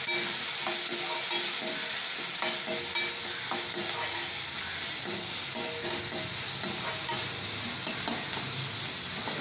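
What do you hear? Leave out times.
Chopped onions and tomatoes sizzling in hot oil in a metal kadai, stirred with a steel spatula that scrapes and clicks against the pan.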